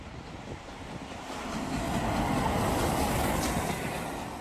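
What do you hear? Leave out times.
LNER A4 class three-cylinder Pacific steam locomotive Sir Nigel Gresley passing through at speed with its train of coaches.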